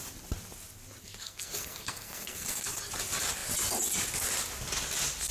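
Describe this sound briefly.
Footsteps and scuffing on a hard floor with rustling, as people walk along a bare corridor.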